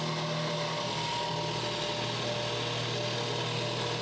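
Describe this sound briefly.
Electric motor of a SICOLI two-hole paper drilling machine running and spinning its two paper drills through a belt drive, a steady mechanical hum with several fixed tones.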